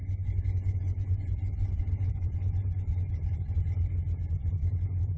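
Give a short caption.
A 1980 Chevrolet Corvette's V8 engine running with a steady low rumble.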